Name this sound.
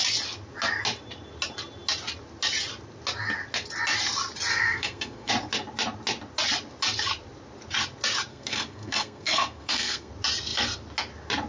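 spatula and pan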